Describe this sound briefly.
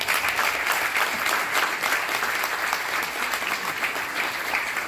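Audience applauding.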